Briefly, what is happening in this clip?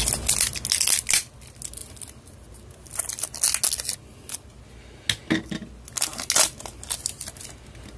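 Plastic shrink wrap being torn and crinkled off a stack of trading cards, in irregular bursts of tearing and rustling with short pauses between.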